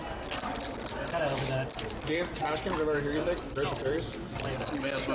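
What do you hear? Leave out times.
Poker chips clicking and clacking in quick, irregular runs as players riffle and stack them at the table.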